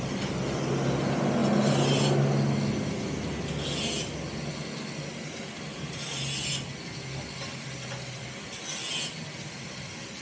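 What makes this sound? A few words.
cat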